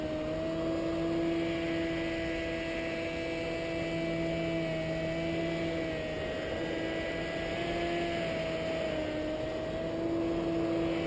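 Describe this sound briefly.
Distant paramotor engine droning overhead: a faint steady hum whose pitch shifts slightly up and down a few times.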